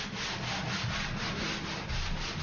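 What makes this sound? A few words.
sanding block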